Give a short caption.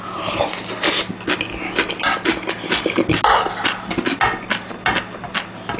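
Close-miked chewing of a mouthful of fried rice: a steady stream of quick, wet mouth clicks and smacks, with a few light utensil knocks on the dishes. A faint steady hum sits underneath.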